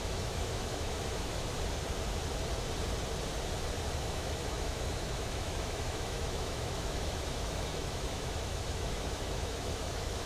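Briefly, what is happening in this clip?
Steady rush of airflow inside a glider's cockpit while it climbs on aerotow, a loud, even hiss with a low rumble underneath.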